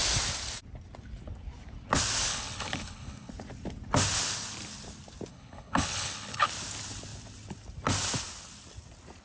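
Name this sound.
wood chopping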